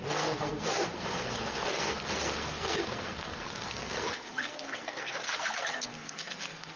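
Crinkling and rustling of plastic protective sheeting being handled on a train's front end, with a low background hum. About four seconds in the sound cuts abruptly to sped-up playback, where the crackles come quicker and sharper over a steady low tone.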